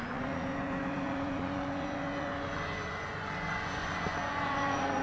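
Electric motor and propeller of an FMS PA-18 Super Cub RC plane in flight: a steady whine that steps up slightly in pitch shortly after the start as the throttle is advanced, then holds.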